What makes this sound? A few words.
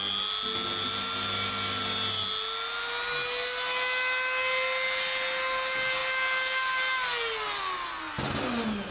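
rotary tool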